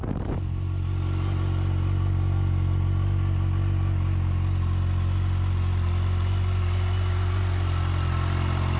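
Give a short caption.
Kawasaki Ninja H2's supercharged inline-four idling steadily, just started after a fresh oil change.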